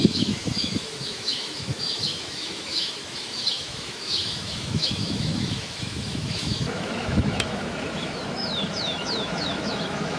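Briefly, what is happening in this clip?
Small birds chirping rapidly and without pause, high-pitched, with low rumbles now and then.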